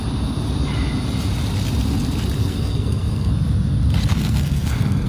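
Watermelon leaves and vines rustling and crackling as a hand pushes through them near the end, over a steady low rumble.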